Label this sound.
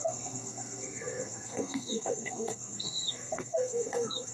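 insects, eating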